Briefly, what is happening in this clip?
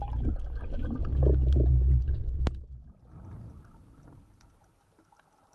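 Underwater noise picked up by a diver's camera.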